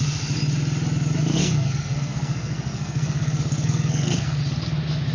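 A vehicle engine running close by with a fast, even putter, coming in suddenly just after the start and then holding steady. There is a short sharp knock about one and a half seconds in.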